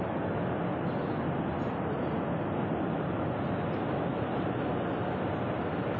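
Belt conveyor running: a steady, even rumble of the moving belt passing over its idler rollers.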